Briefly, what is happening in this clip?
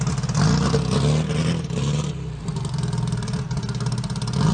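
Classic VW Beetle's air-cooled flat-four engine running loud as the car pulls away.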